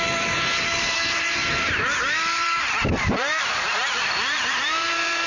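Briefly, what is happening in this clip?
Lawn mower engine running hard through very tall, overgrown grass.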